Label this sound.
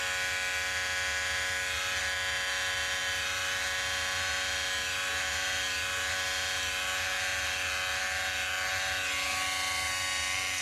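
hair trimmer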